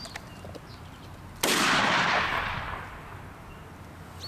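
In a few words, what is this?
shotgun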